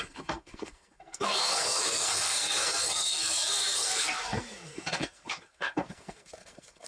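Plunge track saw cutting a taper into the end of a 2x4 construction-timber leg: the saw noise starts abruptly about one and a half seconds in, runs steadily for nearly three seconds and dies away. Knocks and clicks from handling the saw and rail come before and after the cut.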